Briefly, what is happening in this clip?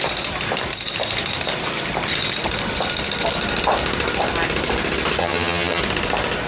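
Busy street ambience: a steady, rapid mechanical rattle like a pneumatic drill runs under the chatter of a market crowd.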